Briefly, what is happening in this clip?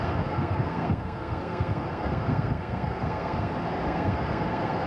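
Twin V-16 Detroit Diesel engines of an old torpedo retriever running steadily under way: a continuous drone with a steady whine over an uneven low rumble.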